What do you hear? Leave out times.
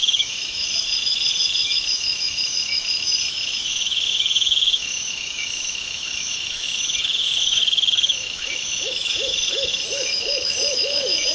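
Night-time chorus of insects trilling in repeated bursts.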